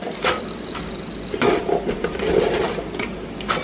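Chopped romaine lettuce dropped by hand into a glass bowl: faint rustling of leaves with a few light clicks.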